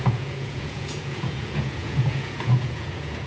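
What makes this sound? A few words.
washing machine panel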